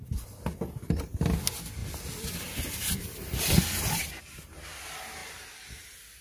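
Irregular rustling and scuffing with light knocks on wooden boards, loudest in the first half and fading out over the last few seconds.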